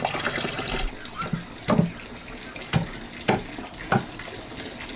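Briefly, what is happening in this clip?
Water running steadily from a pipe into a large pot, with occasional sharp knocks of a cleaver chopping fish on a wooden cutting board.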